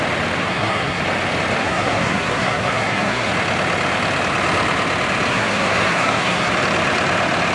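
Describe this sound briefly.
Engines of vintage farm tractors running steadily as they drive slowly past one after another, among them a John Deere 3020 and an International 666.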